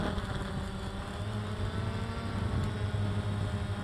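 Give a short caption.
DJI Phantom quadcopter's motors and propellers humming steadily, heard through its own onboard camera, with wind noise on the microphone.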